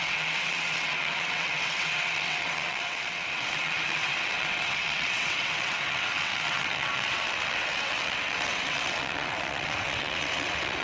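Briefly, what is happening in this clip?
Airbus A320 jet engines running at low power: a steady high whine over a broad rumble.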